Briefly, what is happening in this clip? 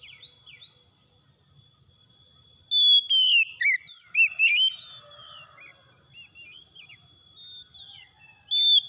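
Male Oriental magpie-robin singing.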